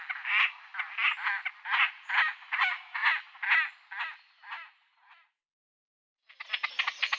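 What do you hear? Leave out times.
Great crested grebe calling.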